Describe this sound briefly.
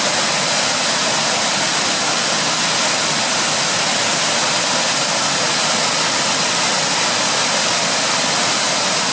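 A tall, narrow waterfall of about 35 m pouring down a rock face into its pool: a steady, even rush of falling water.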